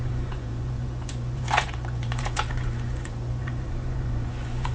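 Plastic cassette tape case handled in the fingers: a few faint clicks and taps, over a steady low hum.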